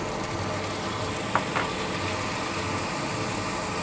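Oil sizzling steadily in a wok as strips of fresh bamboo shoot are added to fry, over a steady low hum, with two short clicks about one and a half seconds in.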